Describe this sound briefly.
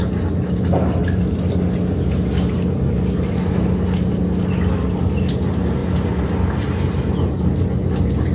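Steady low hum under an even, water-like hiss, with faint scattered ticks.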